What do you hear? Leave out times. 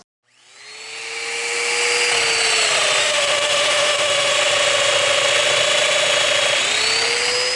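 Festool Domino joiner spinning up and running.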